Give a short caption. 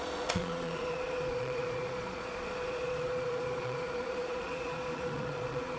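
Filter Queen Majestic canister vacuum running on high speed with its power nozzle pushed back and forth over carpet: a steady, not loud motor hum with a whine that wavers up and down.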